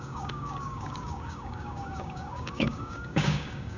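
Emergency vehicle siren: a slow wail falling and then rising in pitch, with a fast yelp over it for the first second or so. About two-thirds of the way through there is a sharp click, the loudest sound, followed by a brief hiss.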